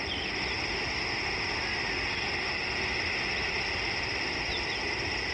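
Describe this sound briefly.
A continuous insect chorus: two steady, shrill high-pitched drones over a low background hiss.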